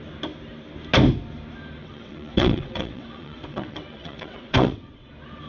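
Three heavy slams, about a second and a half to two seconds apart, with lighter clicks and knocks between them.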